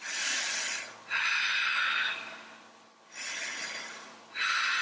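A woman's slow, deep breathing while resting after exertion: about two full breaths, each a softer breath followed by a louder, rushing one.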